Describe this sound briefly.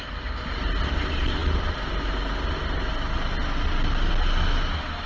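Sodi SR4 rental go-kart's four-stroke engine running under load, with heavy low rumble.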